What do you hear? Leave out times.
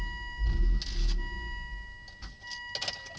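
2001 Volvo V70's five-cylinder engine dropping from a rev back toward idle.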